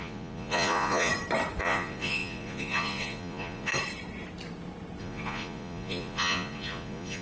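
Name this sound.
fork on bowl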